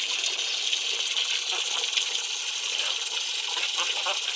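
Steady hiss of water running and splashing into a small lined garden pond, with a few faint short calls from the runner ducks swimming in it.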